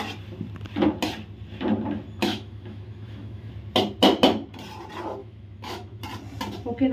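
Steel ladle scraping and clinking against a stainless-steel kadai as fried rice is stirred, in irregular strikes about once a second, with a quick run of three around four seconds in.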